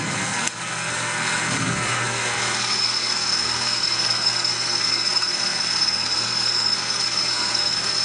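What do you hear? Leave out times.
Tormach Duality CNC lathe turning an aluminum part.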